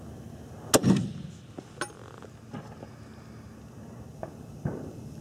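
A single shot from a Swiss K-31 rifle firing GP11 7.5×55mm Swiss ammunition, about half a second in: a sharp crack with a short rumbling echo. A sharp click follows about a second later, then a few faint clicks and a smaller thud near the end.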